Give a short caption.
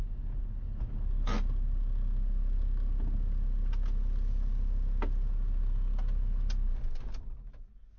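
Toyota Land Cruiser 70's 1HZ inline-six diesel running as it is driven over a dirt forest road, with frequent short knocks and rattles from the body over the rough surface.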